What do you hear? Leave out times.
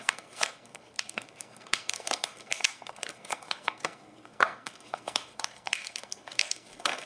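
Paper and thin cardboard packaging handled and unfolded by hand.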